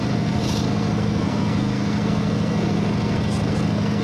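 Ryobi 2300-watt inverter generator's small four-stroke engine running steadily seconds after a cold start, still on its cold-start setting while it warms up.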